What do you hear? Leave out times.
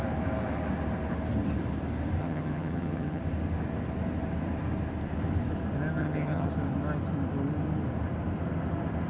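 Steady road noise inside a car cabin at highway speed, a continuous low rumble from the tyres and engine.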